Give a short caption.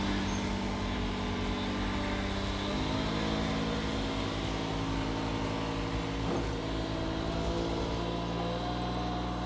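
Engine of a Toro TriFlex triplex greens mower running steadily as the mower is driven off.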